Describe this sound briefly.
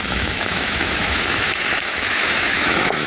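Panda 'Flotte Biene' ground spinner firework: a brief crackle of the fuse.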